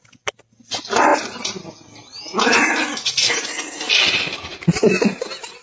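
Small dog barking and growling in repeated bursts, starting about a second in.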